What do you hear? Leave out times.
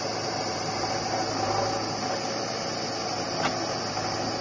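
Diesel engines of a JCB 3DX backhoe loader and a farm tractor running steadily at work: a constant engine drone with a steady high hiss above it, swelling a little at times.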